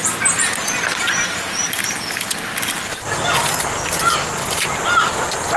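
Garden ambience: small birds chirping, with a steady high insect buzz from about halfway and a louder animal call near the end. Light clicks scattered through.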